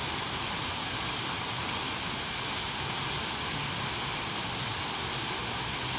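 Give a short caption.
Water from a tiered fountain's central jet and arching side jets splashing down into its basin: a steady, even hiss-like rush.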